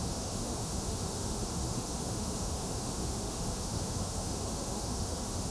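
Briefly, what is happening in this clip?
Steady white noise for baby sleep: an even, unchanging hiss with no drops, clicks or breaks, a little weaker in the upper middle range.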